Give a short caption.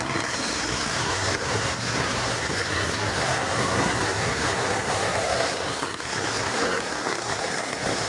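Several stock pickup trucks' V8 engines revving in a demolition derby heat, each pitch rising and falling as the trucks accelerate, back off and ram each other, over a constant rumble.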